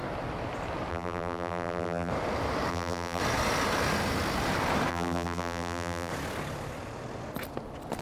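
A road vehicle passing by, its noise swelling to a peak midway and fading away over low traffic rumble. A few footsteps tap near the end.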